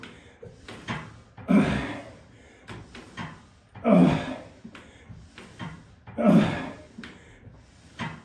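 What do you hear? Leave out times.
A man breathing hard in time with resistance-band pull-aparts.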